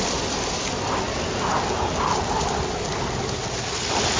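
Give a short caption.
Steady rain-like hiss, even throughout.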